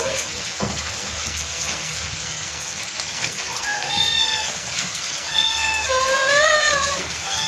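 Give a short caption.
Domestic cats meowing.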